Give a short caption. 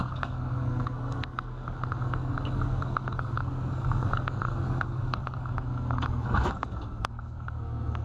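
Komatsu PC300 excavator's diesel engine running under hydraulic load, heard from inside the cab, with scattered clanks and knocks from the bucket and boom as it swings and digs into a dirt pile.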